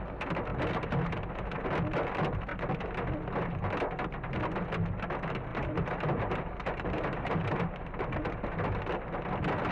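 Hail and heavy rain drumming on the car's roof and windscreen, heard from inside the car: a loud, dense, rapid clatter of impacts.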